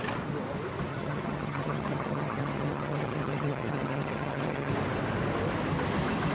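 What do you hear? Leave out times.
Old engine running with a fast, regular beat.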